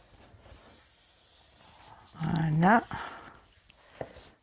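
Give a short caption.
Paper-covered cardboard album cover being smoothed with a bone folder and folded: faint rubbing and handling.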